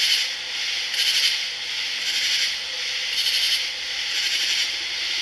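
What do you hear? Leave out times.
Night chorus of singing insects, which the uploader calls cicadas: many high, rasping calls pulsing in a steady rhythm without a break.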